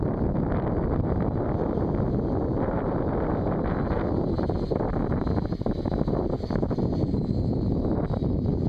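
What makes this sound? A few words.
wind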